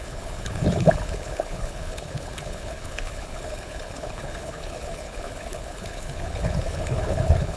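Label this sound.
background noise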